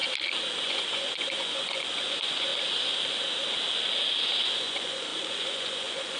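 Muffled underwater sound picked up through a submerged camera: a steady hiss with a faint hum, broken by a few sharp clicks.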